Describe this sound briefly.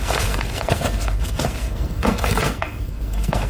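Scattered knocks and clacks with soft rustling: someone moving about a small room and handling things.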